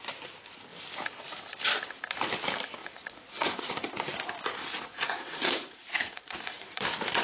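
Cardboard gift box with a clear plastic window being turned over in the hands and opened: scattered rustling, crinkling and small clicks of card and plastic, with one sharp snap about two-thirds of the way through.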